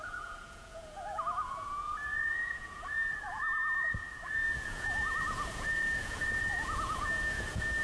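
Common loons calling: repeated quavering tremolo calls over long held higher wailing notes, several overlapping and repeating about every second and a half.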